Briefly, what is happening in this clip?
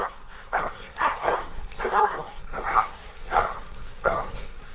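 Hunting hounds barking in quick succession, several voices overlapping.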